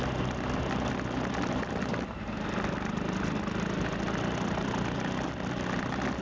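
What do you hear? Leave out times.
Kawasaki KLX125's single-cylinder four-stroke engine running steadily as the trail bike climbs.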